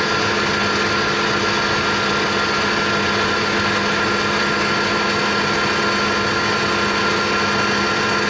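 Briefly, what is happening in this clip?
Steady machine hum with several held tones, unchanging in pitch and loudness throughout.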